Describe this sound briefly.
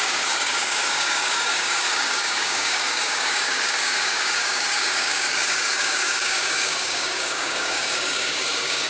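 Horizontal band sawmill driven by a 4 HP electric motor running steadily, its band blade cutting through a teak log with an even, unbroken noise.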